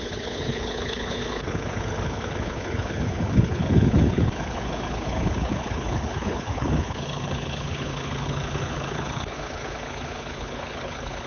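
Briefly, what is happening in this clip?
Iveco S-Way 460 tractor unit's engine idling steadily.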